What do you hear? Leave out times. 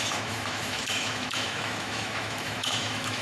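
Kitchen scissors and metal tongs clicking as fried pork is cut in a plastic tub.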